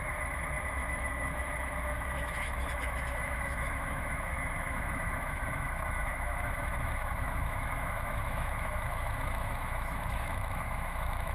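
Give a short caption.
Light single-engine aircraft's piston engine and propeller running steadily, heard inside the cabin as the plane rolls along the runway.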